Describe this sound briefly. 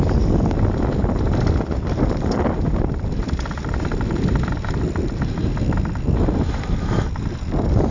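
Mountain bike rolling fast downhill over a rough dirt-and-grass track: continuous wind buffeting on the camera microphone and tyre rumble.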